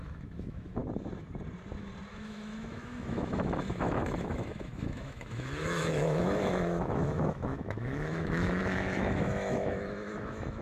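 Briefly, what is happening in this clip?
Peugeot S2000 rally car's two-litre four-cylinder engine revving hard as the car passes close by.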